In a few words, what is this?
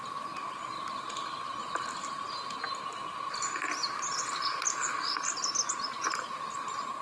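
forest ambience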